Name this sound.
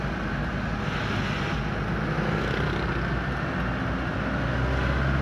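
truck engine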